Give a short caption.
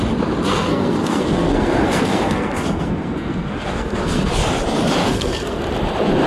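Waves washing onto a shingle beach, with wind buffeting the microphone.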